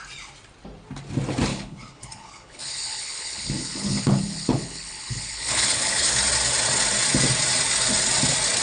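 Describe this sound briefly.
Kitchen tap running into a plastic tub of thawed pork pieces to rinse the meat.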